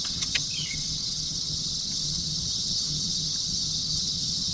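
A steady, high-pitched chorus of insects droning without a break, with a couple of faint ticks about half a second in and a brief bird chirp about a second in.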